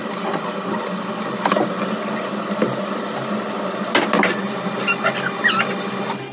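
Pancake batter sizzling in a nonstick frying pan, with small clicks and a pair of louder knocks about four seconds in as the pan is set back down on the hob.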